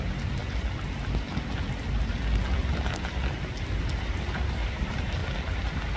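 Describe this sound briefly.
Steady rain falling, an even hiss.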